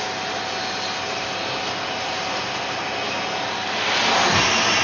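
Vacuum cleaner running steadily, sucking the air out of a plastic bin bag through its hose. About four seconds in it turns louder and hissier as the bag is drawn tight.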